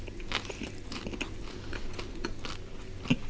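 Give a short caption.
Close-miked biting and chewing of a chicken burger, with dense, irregular crunches and crackles as the bun and chicken are bitten and chewed.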